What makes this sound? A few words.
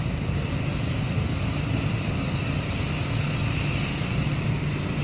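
vehicle engine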